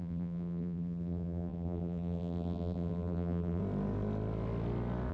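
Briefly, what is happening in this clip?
Honda CBR250RR motorcycle engine running under way, with wind rushing over the camera microphone.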